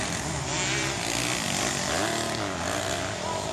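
Several motocross bikes' engines running hard at once, overlapping, each rising and falling in pitch as the riders rev up and back off.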